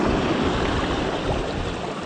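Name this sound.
sea waves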